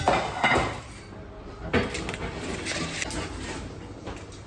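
Kitchen clatter: dishes and utensils being handled and set down on a counter, with several sharp knocks, the clearest about two seconds in.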